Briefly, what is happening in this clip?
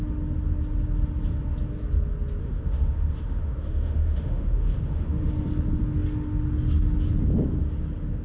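Garaventa six-seater chairlift running during a ride.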